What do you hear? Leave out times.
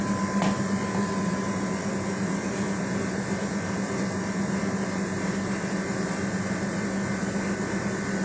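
Steady electrical appliance hum in a small room: a constant low drone with a few fixed tones.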